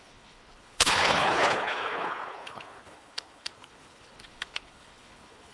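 A single shot from a Swedish M1851 kammerlader capping breech-loading rifle, a percussion-cap black-powder rifle: one sharp report about half a second in, its echo dying away over about a second and a half. A few light clicks follow as the rifle is handled.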